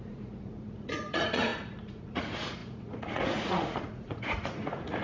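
A knife clinks down on a plate, followed by the crackling and clicking of a clear plastic clamshell bakery container being handled, in several irregular bursts.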